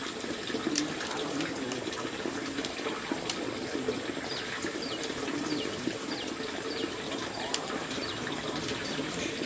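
Steady running water, with a bird repeating a short falling call about twice a second through the second half.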